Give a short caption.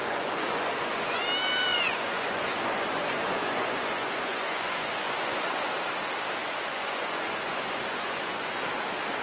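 Steady wash of surf on a beach.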